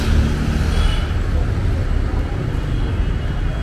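Busy street ambience: a steady low rumble of vehicle traffic, with people's voices mixed in.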